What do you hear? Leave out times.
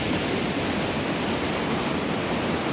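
Ocean surf breaking and washing up a sandy beach, a steady rush of water.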